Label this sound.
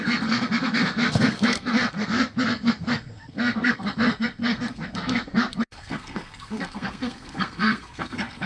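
duck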